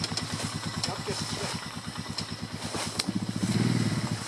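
ATV engine running at low speed with an even, pulsing beat; it is briefly throttled up, running louder for about a second from about three and a half seconds in, then eases back.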